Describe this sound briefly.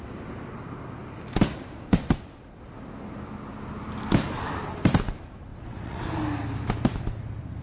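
Aerial firework shells bursting in a long, irregular string of sharp bangs, some coming in quick clusters of several.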